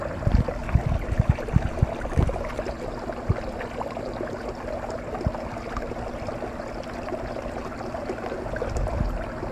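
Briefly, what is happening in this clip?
Drinking-fountain water jet running and splashing steadily over a macaque's hands and mouth.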